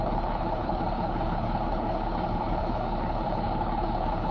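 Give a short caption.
International DT466E inline-six turbo diesel engine running steadily at idle, with no change in speed.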